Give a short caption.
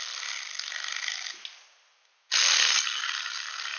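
Cordless electric ratchet spinning as it runs 10 mm bolts in, just run up and not tightened.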